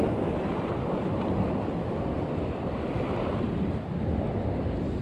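Ocean surf washing in a steady rush, with wind blowing on the microphone.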